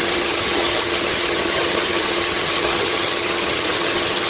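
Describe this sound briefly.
Pneumatic paint spray gun hissing as it sprays a car door.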